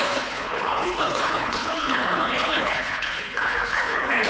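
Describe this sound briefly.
Futsal ball being kicked and bouncing on a sports-hall floor, with sharp knocks scattered through, under constant shouting and calling from the players.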